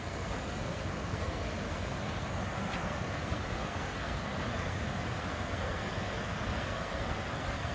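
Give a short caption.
Waterfall on the Big Sioux River rushing steadily, its flow a bit low.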